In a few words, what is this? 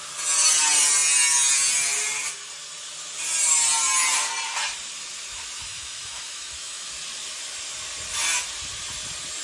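saw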